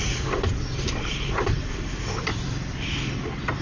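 Volkswagen Polo's front centre armrest being tilted up and down, its hinge ratchet giving a handful of light clicks as it passes through its adjustment positions.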